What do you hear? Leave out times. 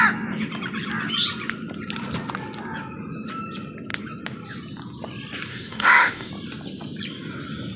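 House crows cawing: a few fainter calls.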